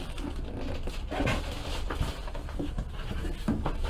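Plastic bag crinkling and a cardboard box being handled as a bagged jersey is pushed into the box, a string of rustles and light knocks with the loudest about one and a half seconds in.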